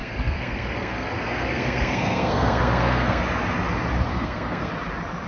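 A car passing on the road, its tyre and engine noise swelling to a peak about two and a half seconds in and then fading away.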